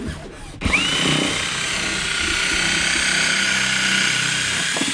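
Cordless drill spinning up about a second in and running steadily while it bores into the dinghy's hull to trim out an axle hole, its whine climbing briefly and then holding. It stops abruptly at the end.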